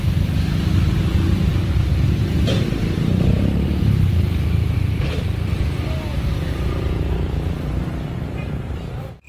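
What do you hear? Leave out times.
Heavy truck diesel engine running steadily.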